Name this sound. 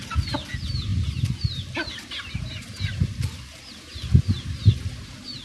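chicken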